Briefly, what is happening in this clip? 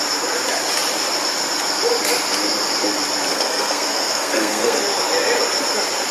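Steady, high-pitched chorus of forest insects droning without a break.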